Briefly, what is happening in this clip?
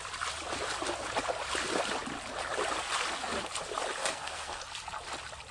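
Water splashing and sloshing in irregular bursts, as if something is moving through shallow water.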